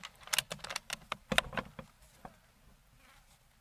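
A rapid, irregular run of sharp clicks and taps close to the microphone, thinning out about two and a half seconds in.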